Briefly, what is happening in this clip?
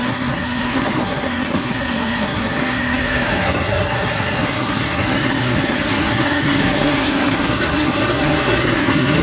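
BMW K1200S inline-four engine pulling steadily under way.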